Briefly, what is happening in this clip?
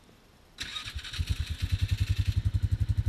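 ATV engine being started.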